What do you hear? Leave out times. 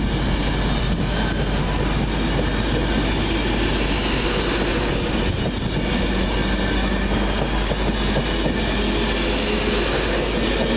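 Class 390 Pendolino electric multiple unit pulling out and running past close by.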